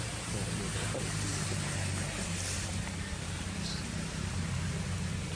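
Steady low outdoor rumble with a hiss over it, and no distinct separate sounds.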